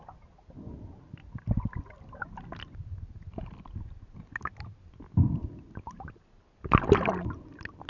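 Underwater sound picked up through a housed action camera mounted on a speargun: scattered clicks and crackles of water and gear moving around the housing, with two louder surges of water noise about five and seven seconds in.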